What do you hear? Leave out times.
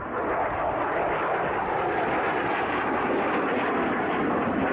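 Mitsubishi F-2 fighter jet in a display pass.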